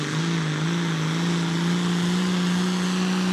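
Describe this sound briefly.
Diesel pulling tractor engine at full throttle during a tractor pull: the engine note surges rapidly while climbing in pitch.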